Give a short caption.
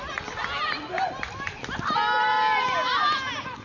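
Several people's voices shouting and calling out at outdoor softball games, high-pitched and overlapping, with no clear words. The background changes abruptly several times.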